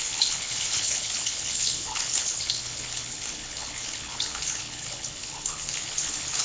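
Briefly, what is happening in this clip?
Breaded gluten pieces deep-frying in hot oil in a wok.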